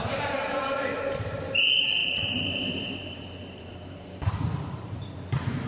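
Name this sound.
whistle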